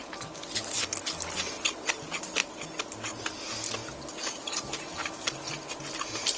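Close-up chewing of crispy fried red gurnard, the batter crunching in many irregular sharp clicks, over a faint steady hum.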